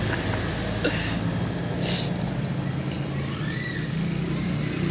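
An engine running steadily with a low hum, with a brief hiss about two seconds in.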